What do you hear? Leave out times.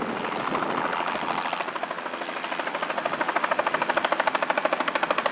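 Bell 206 LongRanger turbine helicopter flying close by, its rotor and engine making a steady, loud noise.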